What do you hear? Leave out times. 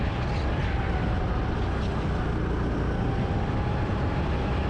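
Go-kart engine running at racing speed, its note gliding up and down as the kart accelerates out of corners and slows into them, over a heavy rush of wind on the onboard microphone.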